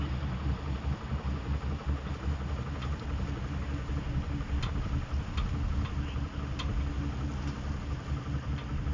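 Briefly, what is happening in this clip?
Steady low rumble with a faint hum, from a sailboat under way, with a few faint ticks here and there.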